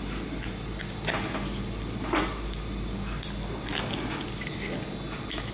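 Blue plastic spudger working under an iPhone 8's glued-in battery: scattered small clicks and scrapes of plastic against the phone's frame and battery, about seven in six seconds, as the tool is levered against the battery adhesive.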